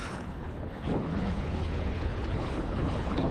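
Wind buffeting the microphone over open sea water sloshing against a boat's hull, with a steady low rumble underneath.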